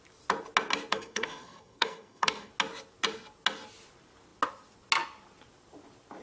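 Wooden spatula scraping and knocking against a non-stick frying pan while stirring cream with mint leaves in it: a quick, irregular run of strokes, thinning out near the end.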